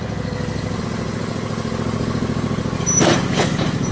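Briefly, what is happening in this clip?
John Deere E140 lawn tractor's V-twin engine running steadily, growing slightly louder as the tractor approaches.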